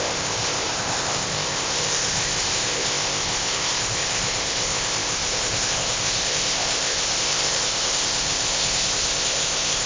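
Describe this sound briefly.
Steady rushing hiss of compressed air and water blasting up a borewell casing during air-compressor bore cleaning, over a low steady hum from the compressor.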